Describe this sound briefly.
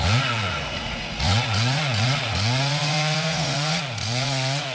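Stihl MS 461 two-stroke chainsaw revved to full throttle and cutting into a large tree trunk.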